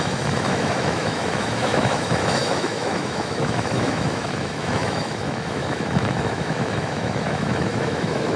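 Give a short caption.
Passenger train running along the track, heard from aboard.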